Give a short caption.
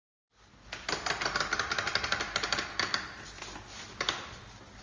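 Folding seat's adjustable backrest hinge ratcheting: runs of rapid clicking as the backrest is swung up and folded down through its click-stop positions.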